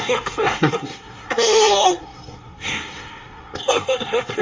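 Baby laughing in short bursts, with one long high-pitched squealing laugh about one and a half seconds in, then a run of quick giggles near the end.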